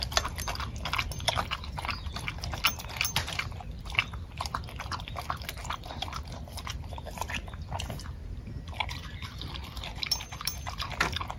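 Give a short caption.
Dog eating shredded vegetables from a bowl.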